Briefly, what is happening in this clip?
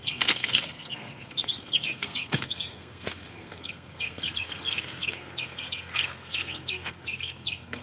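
Small birds chirping over and over in short, high notes.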